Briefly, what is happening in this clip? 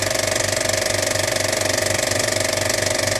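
A steady machine-like drone with a fast, even rattle under a constant hum, unchanging throughout.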